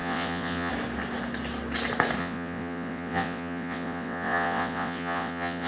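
Lemon halves being twisted and pressed by hand on a citrus reamer: irregular bursts of rubbing and squeezing, with a few sharp clicks about two and three and a half seconds in, over a steady low hum.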